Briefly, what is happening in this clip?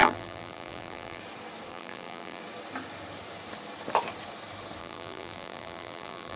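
Chopped tomatoes sizzling gently in onion masala in a kadai, with a spatula scraping and knocking against the pan as it is stirred.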